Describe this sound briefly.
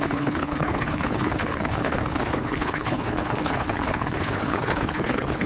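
Boat motor running at speed with heavy wind rushing on the microphone and water noise, the engine tone climbing slightly as it pulls.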